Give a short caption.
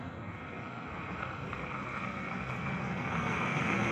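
Road traffic, a vehicle growing steadily louder as it comes closer.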